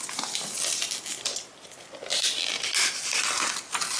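Thin protective paper wrap being peeled off a new laptop by its pull tab. There is faint rustling at first, then sharper crackles from about halfway on.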